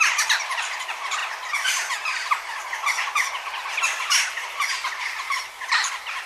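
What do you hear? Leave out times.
Jackdaws calling: a busy, unbroken stream of short, sharp calls following one another quickly and often overlapping.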